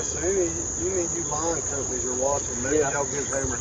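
Steady high-pitched drone of insects singing in the trees along the bank, unbroken throughout.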